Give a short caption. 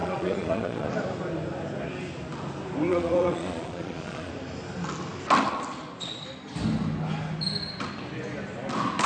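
A frontón ball being hit and bouncing off the walls and floor of an enclosed court during a rally.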